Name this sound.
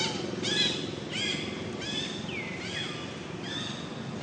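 animal call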